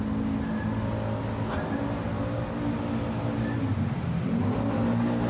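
A motor vehicle's engine running close by in street traffic, a steady low hum that rises in pitch and grows louder near the end as it pulls away.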